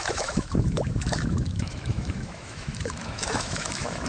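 Hooked bass thrashing and splashing at the surface beside a boat, in irregular sharp splashes.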